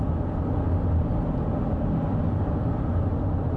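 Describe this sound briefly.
Steady road noise of a car driving on a concrete highway ramp, tyres humming on the pavement, heard from inside the cabin.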